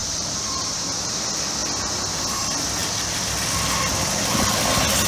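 CSX hi-rail truck, a Ford Super Duty utility truck on rail guide wheels, running along the track and coming closer, its engine and wheel rumble growing steadily louder. A steady high cicada drone carries on underneath.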